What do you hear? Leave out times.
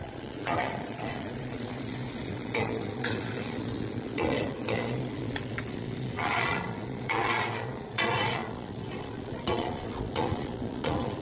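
A metal skimmer and spatula scraping and clanking across a flat metal griddle, tossing chopped onions and green peppers, over a steady sizzle of frying.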